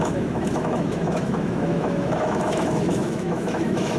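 Inside a city bus while it drives: steady engine and road noise with scattered clicks and rattles from the bus body.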